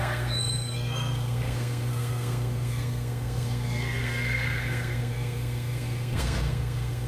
Muhlenberg College Hillel, West Chew Street, Allentown, PA, USA - Muhlenberg College Prosser Hall Stairwell
This is a recording of the stair well inside a freshman dorm at Muhlenberg College.
2 December 2014